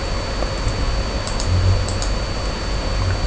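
A few scattered clicks from a computer keyboard and mouse as code is entered, one of them sharper about two and a half seconds in.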